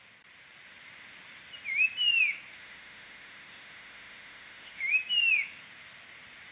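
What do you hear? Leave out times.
Puff-throated babbler singing.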